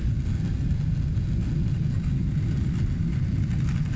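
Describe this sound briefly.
Inside the cabin of a Boeing 777-300ER at takeoff thrust: a loud, steady, deep rumble from its GE90 engines and the rushing air as the airliner lifts off the runway and climbs.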